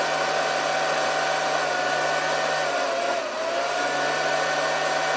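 Water in a mug hissing and singing as a 200-watt electric immersion heater brings it toward the boil. The sound is a steady whirring hiss with a faint tone that wavers about two thirds of the way through.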